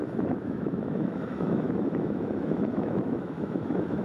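Wind buffeting the microphone: a steady, rough rushing noise that flickers constantly, with no clear tone or engine whine standing out.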